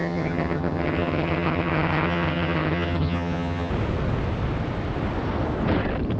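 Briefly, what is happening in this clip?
Wind rushing over an action camera's microphone as a snowboard slides down a groomed piste, its base and edges scraping over the corduroy snow.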